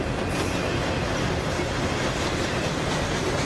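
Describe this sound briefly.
Freight train's double-stack intermodal well cars and a trailing gondola rolling past, a loud, steady rumble of steel wheels on rail.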